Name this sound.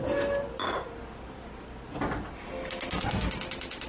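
gas stove igniter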